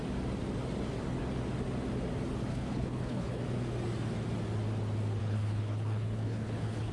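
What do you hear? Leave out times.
Small boat's engine running at speed through choppy water, with heavy rushing wind and water spray over the hull and microphone.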